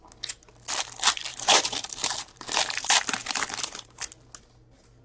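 Foil wrapper of a hockey card pack crinkling and crackling as the pack is opened and the cards are pulled out. The crinkling starts about a second in and stops after about four and a half seconds.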